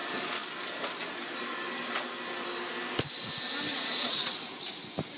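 Automatic car wash heard from inside the car: a steady rush of machinery and water spray on the body and windshield. The spray hiss swells about three and a half seconds in, and several sharp knocks come in the second half.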